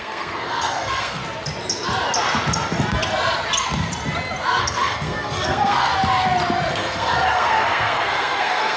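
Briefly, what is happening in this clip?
A basketball bouncing on a gym floor during play.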